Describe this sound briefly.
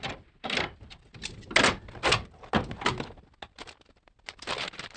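Hands rummaging through plastic-bagged accessory parts: crinkling plastic and small parts clicking and knocking together, in irregular bursts with short pauses.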